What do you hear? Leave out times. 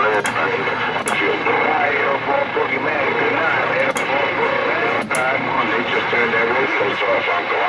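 Voices heard over a Galaxy CB radio's speaker, steady static with far-off stations talking through it, too unclear to make out.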